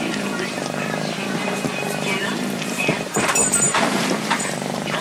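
A cat purring quietly and steadily, with a few soft clicks or rustles a little past the middle.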